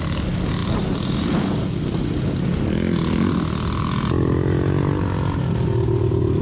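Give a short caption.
An ATV engine running under throttle while being ridden.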